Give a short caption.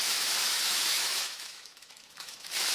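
Clear plastic packing sheet crinkling as it is handled, in bursts.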